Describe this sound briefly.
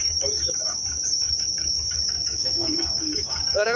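Insects shrilling in a steady, high-pitched, fast-pulsing drone.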